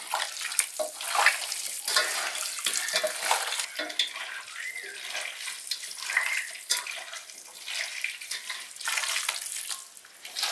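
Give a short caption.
Bare hands kneading and turning seasoned raw beef chunks in an enamel bowl: irregular wet squelching and slapping of meat.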